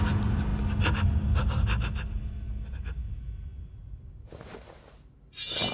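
Low rumble dying away after an impact, with scattered light clicks and ticks over it, then a short breathy sound near the end.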